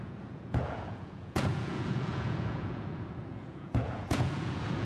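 Aerial firework shells bursting: four sharp booms, a pair in the first couple of seconds and a quicker pair near the end, over a steady low rumble.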